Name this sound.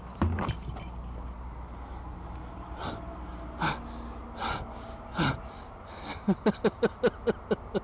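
human breathing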